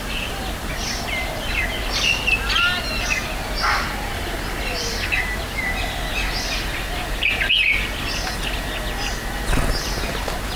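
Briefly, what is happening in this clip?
Several wild birds chirping and calling, with short notes scattered throughout.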